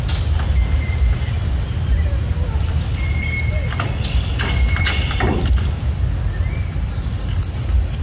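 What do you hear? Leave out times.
Insects droning steadily at a high pitch, with scattered short clicks and a constant low rumble underneath.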